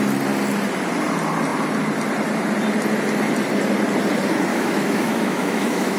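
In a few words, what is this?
bus engine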